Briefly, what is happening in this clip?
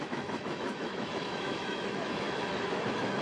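A coal train's gondola cars rolling past, their steel wheels running steady and loud on the rails.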